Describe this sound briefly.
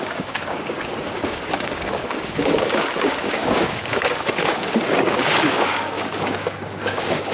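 Irregular water sloshing and splashing from someone moving through shallow swamp water, with wind on the microphone.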